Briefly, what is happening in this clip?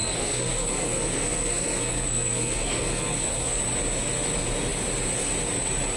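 Bakery dough machine running, its roller drawing sheets of dough up and folding them into a steel hopper: a steady mechanical hum with a constant high whine.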